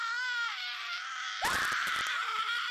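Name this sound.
man screaming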